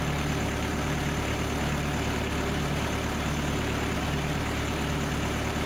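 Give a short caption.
TimberKing 2000 bandsaw sawmill's engine idling steadily.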